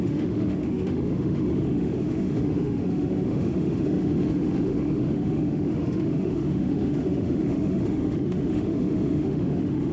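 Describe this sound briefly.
Steady, loud drone of a Boeing 757-200's jet engines and the rushing air, heard inside the passenger cabin from a window seat near the wing during the climb after takeoff.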